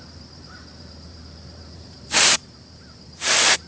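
Two short hissing spray bursts, about a second apart with the second slightly longer, from a can of compressed-air duster held upside down so that it sprays freezing liquid propellant.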